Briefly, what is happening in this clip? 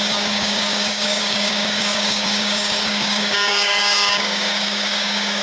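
CNC router spindle at full speed milling acrylic with a double-flute upcut bit: a steady whine over gritty cutting noise.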